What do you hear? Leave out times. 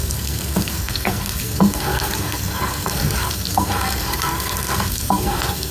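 Cumin seeds, green chillies and curry leaves sizzling in hot ghee on a low flame, with a wooden spatula stirring them around the pan. A steady crackle with frequent small pops.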